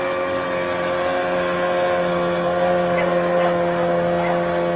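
Jet ski engine running steadily at cruising speed while towing a banana boat, a constant droning hum.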